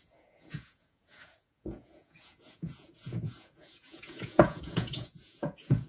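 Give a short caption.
A cloth wiping the inside of a drawer: irregular short rubbing strokes.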